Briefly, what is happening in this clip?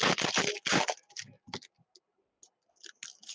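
Foil wrapper of a Topps baseball card pack crinkling and tearing as it is opened by hand, in quick crackly bursts.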